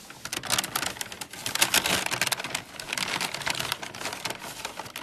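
Crinkling packaging being handled and opened: a dense, irregular run of small crackles and rustles.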